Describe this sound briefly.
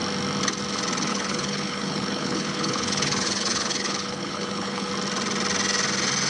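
Metal lathe work.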